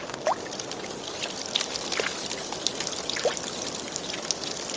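Meltwater trickling and gurgling steadily through thawing ice, with three clear plinking drops.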